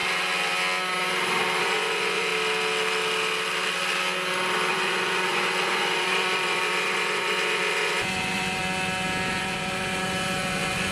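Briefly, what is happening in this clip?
Mini CNC spindle running a single-flute carbide end mill through aluminium plate: a steady machine whine of several tones with the rasp of cutting.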